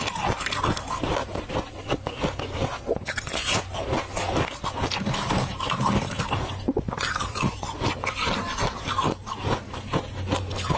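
Soft freezer frost crunching as it is scraped by hand from the freezer wall and handled: a dense, irregular run of crisp crackles and crunches.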